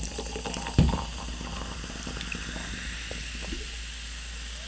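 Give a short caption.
Coca-Cola poured from a can over ice into a glass mason-jar mug.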